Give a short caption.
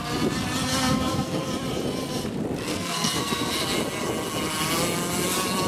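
Radio-controlled racing boat engine running at speed.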